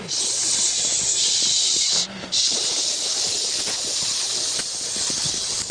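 Several people making a loud, sustained hissing 'shhh' with their mouths, broken by a few brief pauses for breath.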